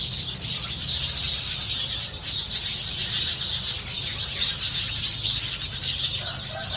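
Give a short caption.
A flock of small birds in the trees chattering continuously, a dense mass of high chirps.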